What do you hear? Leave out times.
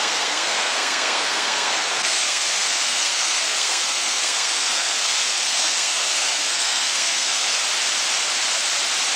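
A river in spate pouring through rapids and over a waterfall.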